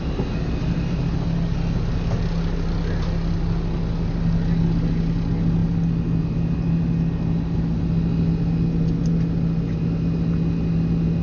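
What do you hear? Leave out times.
Sea Ray motor yacht's engines running steadily with a constant low drone.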